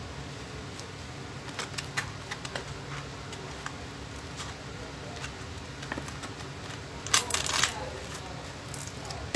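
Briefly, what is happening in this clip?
A sheet of sandpaper being handled and fitted onto an orbital sander's pad: paper rubbing and crinkling, with scattered clicks and taps of the sander's plastic body and metal clamp.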